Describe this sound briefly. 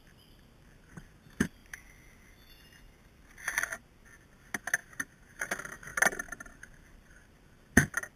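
Handling of tools in and around a plastic toolbox: scattered clicks, scrapes and clatter as a chainsaw and its plastic bar cover are lifted out and the lid is shut, ending in four loud knocks as the lid is latched and a metal T-wrench is set on top.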